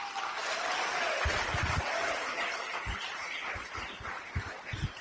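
Audience applauding, with a few dull low thumps.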